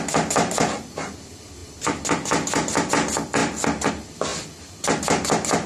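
Kitchen knife chopping onions on a cutting board: quick, sharp strikes about five or six a second, in three runs with two short pauses between them.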